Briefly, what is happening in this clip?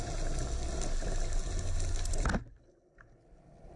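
Steady underwater rumble and hiss picked up by a camera mounted on a wooden speargun.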